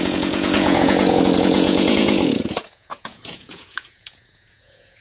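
Husqvarna 550 XP G two-stroke chainsaw running, then shut off abruptly a little under three seconds in. A few faint clicks and crackles follow.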